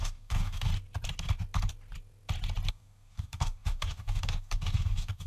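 Typing on a computer keyboard: a quick, irregular run of key clicks, with a short pause about halfway through.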